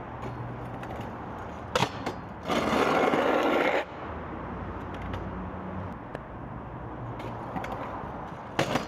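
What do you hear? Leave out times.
Freestyle scooter's wheels rolling on concrete.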